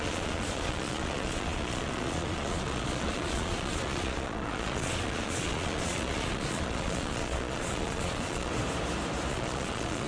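Gloved hand rubbing a white coating across a painted canvas in quick repeated back-and-forth strokes, a dry scratchy scrubbing that lets up briefly midway and again near the end.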